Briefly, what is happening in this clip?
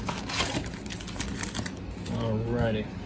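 Cardboard blaster box and foil-wrapped trading card packs being handled: scattered light crinkles and small knocks as the packs are pulled out and set down.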